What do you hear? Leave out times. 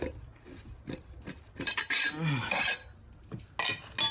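Two-handled fleshing knife scraping fat from a beaver hide on a fleshing beam.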